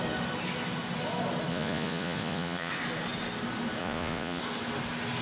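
A single sharp metallic clank of gym equipment about halfway through, over a steady room hum.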